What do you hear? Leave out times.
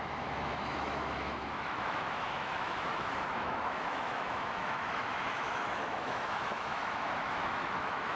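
Steady traffic noise of heavy lorries and cars passing at speed, an even wash of sound with no single standout event.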